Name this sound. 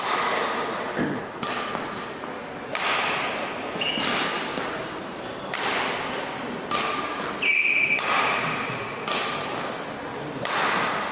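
badminton racket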